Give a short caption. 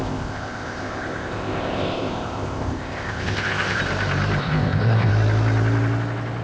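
A 4x4's engine and tyres: first an even rumble of road noise.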